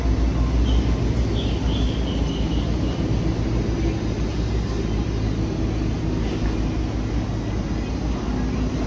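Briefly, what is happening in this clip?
Steady low mechanical hum of a running engine or machine.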